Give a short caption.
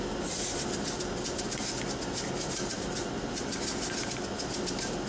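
Salt shaker shaken over a pot of water.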